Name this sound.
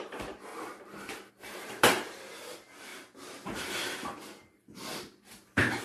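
breathing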